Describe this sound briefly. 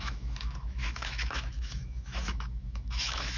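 Paper pages of a hardcover dot-grid diary being turned by hand.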